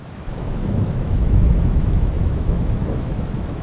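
Steady rain with a low rumble of thunder. It fades in over the first second and is loudest about one and a half seconds in.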